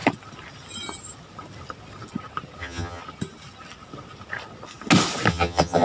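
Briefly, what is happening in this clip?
Dodos chisel on a pole chopping into oil palm frond bases and a fruit bunch stalk: a series of sharp, cracking strikes and short splintering bursts at irregular intervals.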